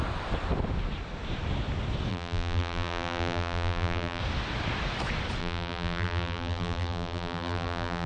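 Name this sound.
wind and surf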